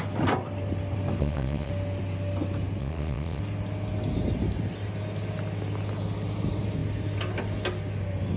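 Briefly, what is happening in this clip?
An engine running steadily, a low hum, with a few sharp clicks or knocks over it.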